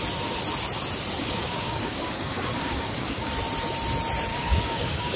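Waterfall and stream water rushing, a steady, even wash of noise, with a brief low thump about four and a half seconds in.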